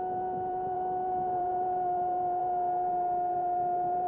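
A football commentator's long drawn-out "goooool" cry, one high shouted vowel held on a steady pitch without a break.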